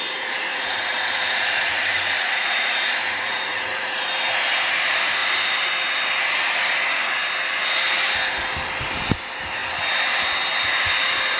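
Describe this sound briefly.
Cordless stick vacuum cleaner switched on.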